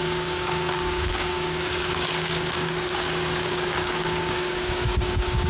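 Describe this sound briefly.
Plastic packaging rustling and crinkling in short fits as pet-treat packets and a plastic courier bag are handled, over a steady faint hum.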